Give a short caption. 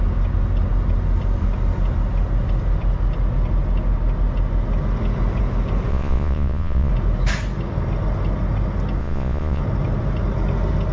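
Semi truck's diesel engine running at low speed, heard from inside the cab, with a steady low throb.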